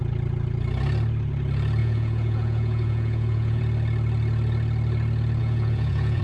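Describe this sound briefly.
An engine idling steadily and loudly.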